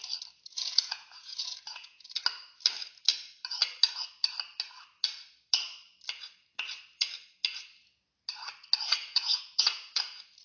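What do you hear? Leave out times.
Soaked red lentils being tipped into a stainless steel pressure cooker pot: a rapid patter of clicks and taps.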